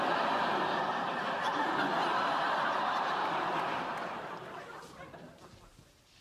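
Sitcom studio audience laughing at a punchline: a burst of laughter from many people that starts at once, holds for about four seconds, then dies away.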